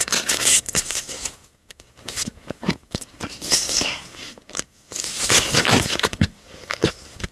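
Handling noise from the recording phone: scrapes, rustles and knocks as it is carried and moved about, with a louder stretch of rubbing and rustling about five and a half seconds in.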